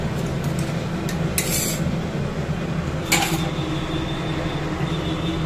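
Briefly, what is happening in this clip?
Kitchen jars and utensils clinking and clattering a few times on a countertop, over a steady low hum.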